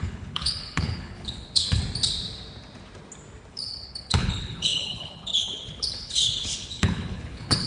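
A basketball bouncing on a hardwood gym floor: irregular thuds that echo in the large hall. Short, high-pitched squeaks of sneakers on the floor come between the bounces.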